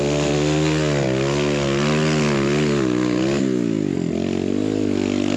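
Single-cylinder four-stroke engine of a Kawasaki KLX140RF dirt bike built up to 170cc with a BBR exhaust, revving up and down under load while ploughing through deep snow. The revs drop sharply about three and a half seconds in, then climb again.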